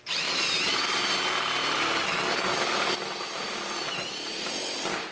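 Cordless drill with a larger-diameter bit boring through a camper's aluminum-skinned sidewall. The motor spins up with a whine about half a second in and runs steadily under load. It drops in level about three seconds in, then winds down near the end.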